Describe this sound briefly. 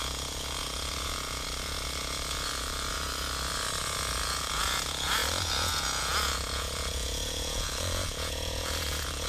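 Dirt bike engine running along a trail, muffled under a steady low rumble of wind on the bike-mounted camera's microphone.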